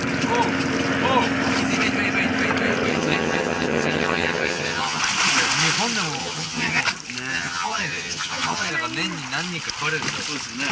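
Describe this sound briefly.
Boat engine running steadily at idle with wind and water noise.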